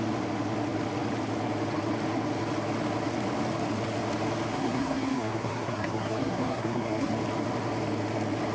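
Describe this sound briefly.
V6 outboard motor driving a ski boat at a steady cruising speed, a constant drone with the rush of water from the wake.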